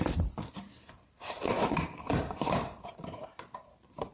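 Plastic funnels clicking and knocking together as one is pushed onto another: a run of sharp knocks, the loudest four in quick succession about two seconds in.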